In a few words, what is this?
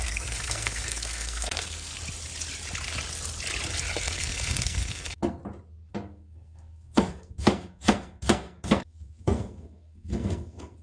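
kitchen knife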